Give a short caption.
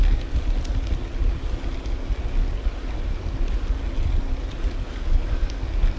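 Wind buffeting the microphone of a camera carried on a moving bicycle: a loud, uneven low rumble, with a faint steady hum underneath and a few light ticks.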